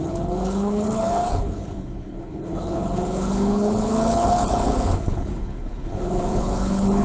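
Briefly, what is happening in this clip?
Ford Boss 302S's 5.0-litre V8 pulling from walking pace up through the gears, its pitch rising in each gear with four upshifts.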